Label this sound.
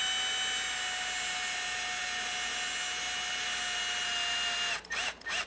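cordless drill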